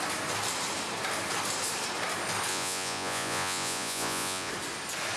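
Eurobend PLT SPACER K4K1 B spacer welding machine running: a dense, steady mechanical clatter with hiss, without pauses.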